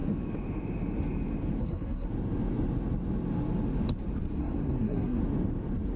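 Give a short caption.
Car driving on a town road, heard from inside the cabin: a steady low rumble of engine and tyres.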